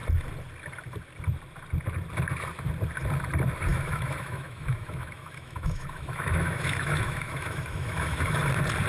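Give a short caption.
Whitewater rushing around a kayak running rapids, with repeated sudden splashes as waves break over the deck and onto the deck-mounted camera.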